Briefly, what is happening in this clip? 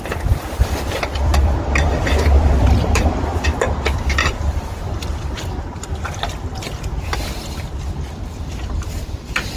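A rod prodding and scraping through congealed fat and wastewater in a blocked manhole channel, breaking up a fat blockage. Sharp knocks and clicks against the channel.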